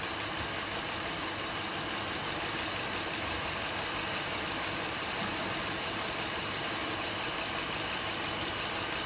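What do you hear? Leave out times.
2005 Honda Odyssey's 3.5-litre V6 idling steadily with the radiator cap off; the engine has a confirmed blown head gasket.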